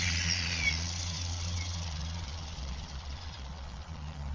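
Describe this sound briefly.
Electric RC helicopter hovering low, with a steady rotor hum and a high motor and gear whine.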